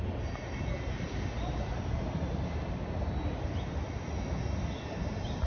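Steady low rumble of city street traffic, with faint high-pitched tones above it.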